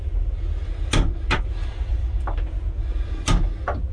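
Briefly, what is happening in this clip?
Running water in three short spurts.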